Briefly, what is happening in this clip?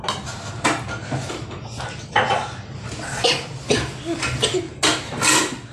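Metal spoon clinking and scraping against ceramic bowls of soup and rice, a run of irregular sharp clinks.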